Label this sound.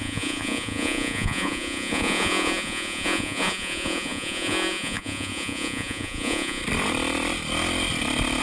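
motorcycle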